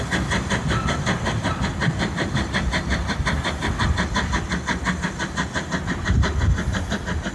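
BR Standard Class 2 2-6-0 steam locomotive 78022 pulling away, its exhaust chuffing in quick regular beats of about five a second that slowly fade as the train draws off, over a low rumble of the carriages on the rails.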